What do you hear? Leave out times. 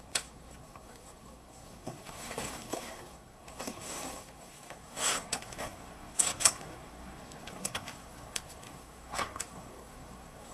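Aluminium folding camping table being set up: scattered clicks, clinks and knocks of its metal frame, legs and slat top, with some rustling in between.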